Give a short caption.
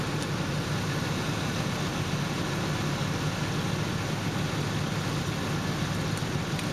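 Steady low engine hum of a motor vehicle idling close by, with an even hiss over it and no change.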